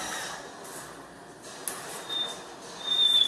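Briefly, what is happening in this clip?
Gantry mill's spindle cutter machining metal under flood coolant.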